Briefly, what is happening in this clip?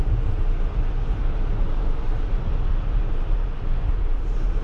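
Steady tyre and road noise heard inside the cabin of a Tesla electric car at highway speed on wet pavement: a constant low rumble with a hiss of tyres on the wet road.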